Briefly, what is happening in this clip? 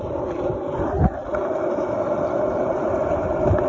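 Skateboard wheels rolling fast over asphalt, a steady gritty rumble, with a few sharp knocks.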